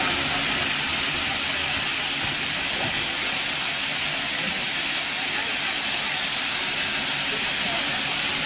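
Steady hiss of steam escaping low at the front of J-class steam locomotive J549, even throughout with no exhaust beats.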